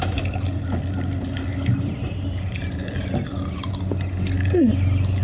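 Popping candy crackling and snapping with faint little pops inside a mouth held close to the microphone. A brief falling voiced sound comes just before the end.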